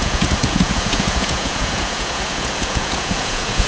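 Computer keyboard typing: a run of faint, irregular key clicks over a low steady background noise.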